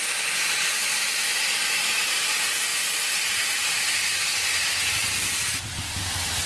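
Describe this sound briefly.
Norfolk and Western Class J 611 steam locomotive venting steam from its cylinder cocks, a steady loud hiss.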